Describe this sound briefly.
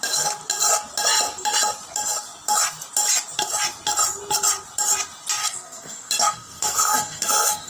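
Metal spoon scraping and knocking against a metal pot while spreading a layer of vegetable masala over rice for biryani.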